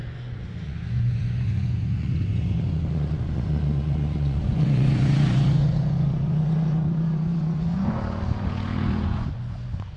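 KTM 790 Duke's parallel-twin engine running under load, its note shifting in pitch a few times and loudest about five and a half seconds in. Wind rushes over the microphone throughout.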